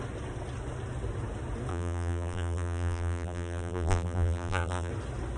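Steady sizzle of food cooking in pans on a gas stove, plantain slices frying in oil and a shrimp-and-octopus stew simmering, with a few clicks of a wooden spoon against the skillet about four and five seconds in as the stew is stirred.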